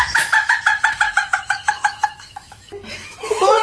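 Women laughing hard: a rapid string of high-pitched "ha-ha" bursts, about five or six a second, that trails off after about two seconds, with the laughter picking up again near the end.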